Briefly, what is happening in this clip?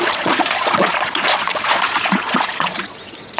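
A hooked brown trout splashing in shallow water at the shore as it is landed by hand.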